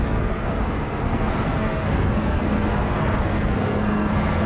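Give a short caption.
Sport motorcycle at road speed: wind rushing over the microphone, with the engine running underneath.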